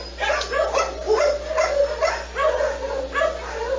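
A dog barking over and over in short, quick barks, about two to three a second without a pause.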